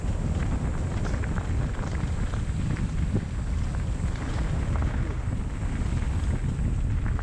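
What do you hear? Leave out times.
Wind buffeting the camera microphone and tyres rumbling over loose gravel as a bike rolls down a forest track.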